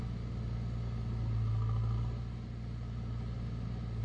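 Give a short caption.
JCB 3DX backhoe loader's diesel engine running steadily, revving up in short swells again and again as the loader works.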